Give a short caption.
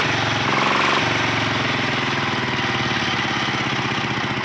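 Single-cylinder diesel engine of a Quick hand tractor running through a motorcycle muffler, a loud, rapid, even firing beat.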